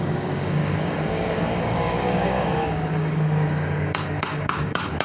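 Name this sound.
ratchet wrench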